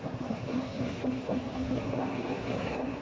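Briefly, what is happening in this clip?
TGV high-speed electric train passing close by.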